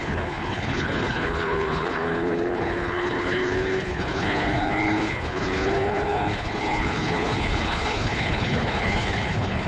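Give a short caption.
Mini bike engine revving up and dropping back again and again as it is ridden along a dirt trail, with wind noise on the helmet-mounted microphone.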